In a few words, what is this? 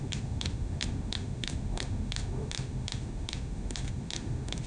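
bottle tapping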